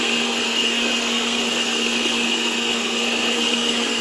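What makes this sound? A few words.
blender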